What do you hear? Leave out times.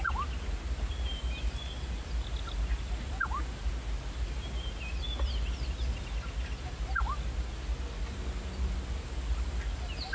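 Birds calling at a waterhole.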